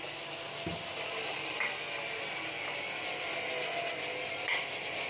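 Brush scrubbing across a CNC-engraved wooden board to clear away the fuzzy fibres left by the cut: a steady scratchy rubbing, with a low thump about a second in and sharp clicks about two seconds in and near the end.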